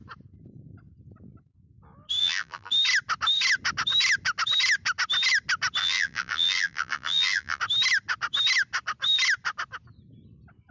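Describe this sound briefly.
Gray francolin calling.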